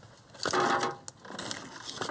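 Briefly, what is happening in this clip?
A metal poker clanking and scraping against a metal wood stove and its door as the fire is stoked, in irregular clusters of clatter with pauses between.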